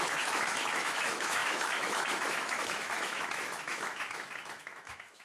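Small audience applauding, fading out over the last two seconds.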